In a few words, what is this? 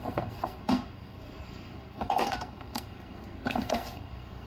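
makeup containers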